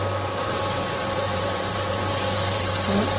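A steady low mechanical hum with a faint even hiss of ivy gourd (tindora) frying in a pan.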